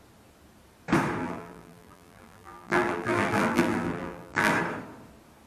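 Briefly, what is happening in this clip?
Metal office workstation frames and panels clanking and banging as they are pulled apart and set down, about eight sharp knocks spread irregularly, each ringing briefly.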